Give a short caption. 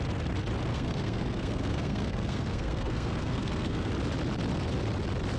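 Zenos E10R's turbocharged four-cylinder engine running hard on track, heard from the open cockpit and mixed with steady wind rush over the microphone.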